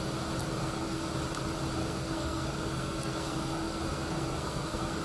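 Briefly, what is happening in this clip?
Steady background hiss with a low, even electrical-sounding hum, broken by a few faint ticks.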